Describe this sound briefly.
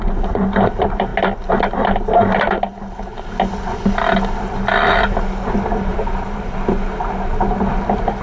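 A 49er skiff sailing fast: water rushing and splashing along the hull, with frequent short knocks and rattles from the boat's fittings.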